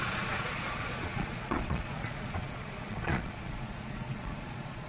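Asparagus frying in a nonstick pan: sizzling and hissing as liquid hits the hot pan dies down over the first second. Then come a few sharp knocks of wooden chopsticks against the pan, the loudest about three seconds in, over a steady low hum.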